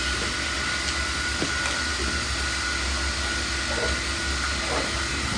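Steady hiss of water running from a hose, flushing an abscess wound on a cow's leg, over a steady low hum.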